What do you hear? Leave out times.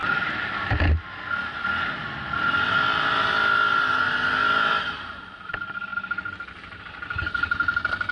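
Can-Am quad's engine revving hard under load while ploughing through deep snow. Its pitch climbs, eases off.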